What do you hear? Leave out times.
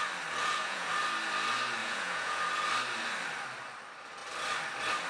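Motorcycle engines running and revving up and down amid street traffic.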